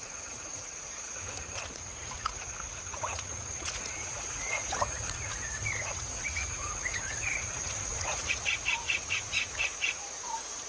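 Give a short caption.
Tropical forest ambience.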